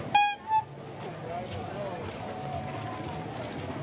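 A vehicle horn gives two short toots a third of a second in, the first louder and longer, over steady background chatter of a busy street market.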